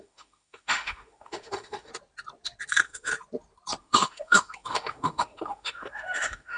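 Close-miked mouth sounds of a boy eating battered fried chicken feet: wet chewing, lip-smacking and gnawing. They start about half a second in and keep on as a dense run of irregular clicks and crackles.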